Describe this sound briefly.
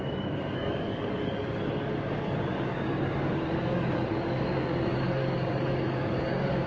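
Heavy earthmoving equipment working: a diesel engine running steadily under a high whine that slowly falls and rises in pitch.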